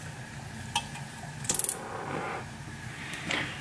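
A few light clicks and clinks, the loudest cluster about two-thirds of a second before the middle, with short soft hisses, as a small jeweler's gas torch is picked up and lit.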